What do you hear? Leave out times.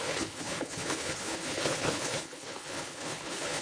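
Plastic bubble wrap rustling and crinkling as it is pulled off and handled while a parcel is unwrapped.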